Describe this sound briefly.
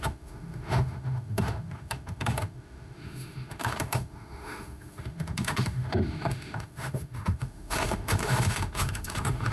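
Keys of a Lenovo ThinkPad T560 laptop keyboard being pressed, in irregular clicks and quick clusters of taps.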